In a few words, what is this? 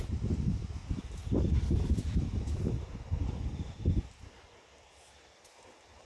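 wind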